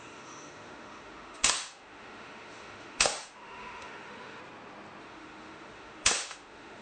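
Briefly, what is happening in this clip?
WE Browning Hi-Power gas blowback airsoft pistol firing on green gas.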